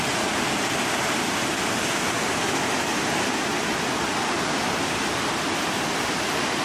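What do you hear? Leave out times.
Ocean surf washing up a beach close by: a steady rushing hiss of breaking waves and foam with no distinct single crashes.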